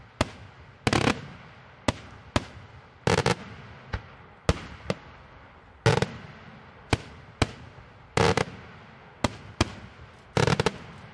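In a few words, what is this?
fireworks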